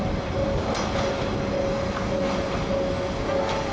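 Railway level crossing bell ringing a repeated single tone about twice a second, over the low rumble of an approaching diesel railcar, with a few sharp clicks.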